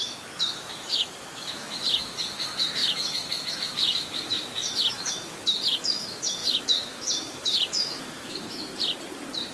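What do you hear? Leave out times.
Small songbirds chirping and twittering in a busy chorus of quick, high notes, with a buzzy trill now and then.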